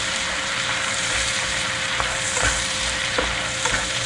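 Sliced garlic and ginger sizzling in bubbling melted butter in a frying pan while a spatula stirs it, with a few light taps of the spatula against the pan in the second half.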